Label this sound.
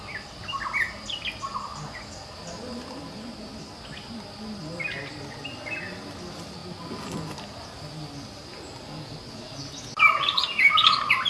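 birds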